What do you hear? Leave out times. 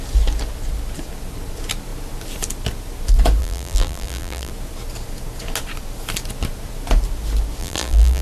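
Irregular light clicks and taps.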